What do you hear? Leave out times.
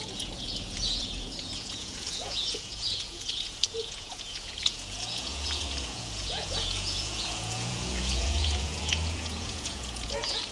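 A litter of young puppies eating from a shared dish: a steady stream of small wet clicks of lapping and smacking.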